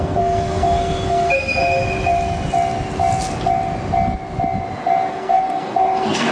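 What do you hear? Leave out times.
Level-crossing alarm ringing in a steady, rapid repeating ding, with a JR Freight EF81 electric locomotive and its empty container flatcars rolling past.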